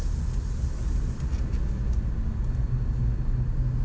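Steady low rumble of a car driving along, heard from inside the cabin: engine and road noise.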